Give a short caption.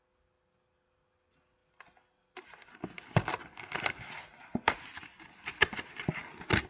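A paper takeout bag and box being handled and unpacked: paper rustling and crinkling with sharp crackles.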